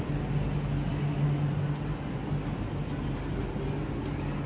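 MTR Island Line Q-Train pulling out of an underground station behind platform screen doors. Its running rumble eases off over the first couple of seconds as the last car leaves, under a steady low hum.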